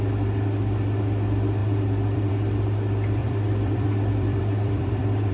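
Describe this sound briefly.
A steady, unchanging low hum with a few fainter higher tones over it.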